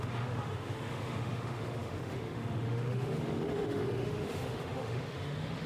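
Steady low rumble of road traffic, with faint voices mixed in.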